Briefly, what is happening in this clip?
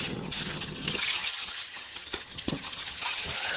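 Thin clear plastic packaging bag crinkling and rustling irregularly as hands handle it and open it to get the phone case out.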